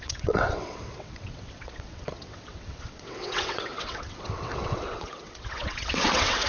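Water splashing and sloshing around a snorkel diver in a wetsuit wading and swimming through a shallow channel. There are short splashes about half a second in and near the middle, and a louder stretch of splashing near the end.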